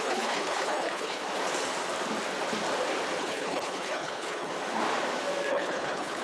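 Steady rushing, sloshing water in an indoor swimming pool.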